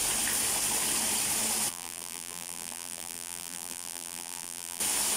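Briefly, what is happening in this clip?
A steady high-pitched insect chorus.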